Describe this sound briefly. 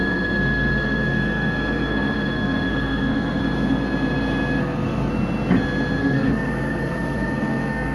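Stratasys Dimension BST 768 3D printer's stepper motors whining at a steady pitch as the machine moves its head and platform to check that the model base is level. The whine stops and restarts several times, briefly shifting to a higher pitch, over a steady machine hum.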